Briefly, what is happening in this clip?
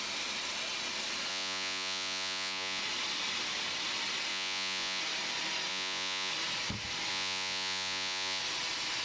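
Band sawmill running and its blade cutting through a hardwood acacia log: a steady, loud machine drone with a faint whine.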